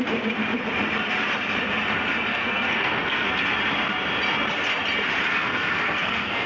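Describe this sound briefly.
Passenger train passing close by.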